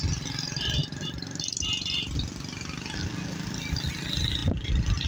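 Road noise from a moving vehicle in traffic, with wind rumbling unevenly on the microphone. It cuts off suddenly near the end.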